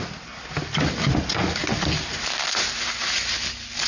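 Bubble wrap crinkling and rustling in short bursts as a wrapped toy is lifted from a cardboard box and handled, busiest between about one and three seconds in.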